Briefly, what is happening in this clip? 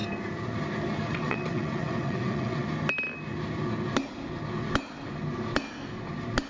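Hand hammer striking a red-hot steel bar on an anvil, forging the jaw of a pair of blacksmith's tongs.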